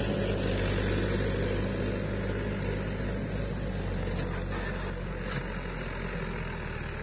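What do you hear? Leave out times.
Swaraj 843 XM tractor's three-cylinder diesel engine running steadily under load while pulling a tine cultivator through the soil.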